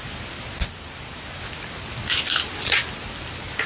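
A single sharp click about a second in, then faint scattered rustles and ticks from hands handling a cloth tape measure and T-shirt fabric.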